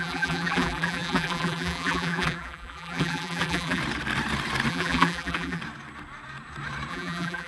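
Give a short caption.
Radio-controlled rock crawler's brushed electric motor and geared drivetrain whining as it drives over grass, recorded on the truck itself. The pitch wavers with the throttle.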